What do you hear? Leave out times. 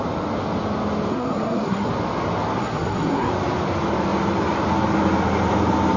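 Diesel engines of queued concrete mixer trucks running steadily.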